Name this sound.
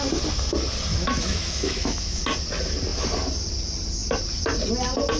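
stirring spoon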